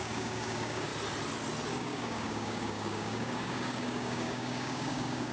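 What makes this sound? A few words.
truck engine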